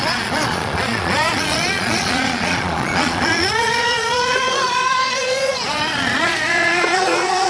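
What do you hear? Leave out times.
Small nitro RC buggy engines running at high revs as the 1/8-scale buggies race.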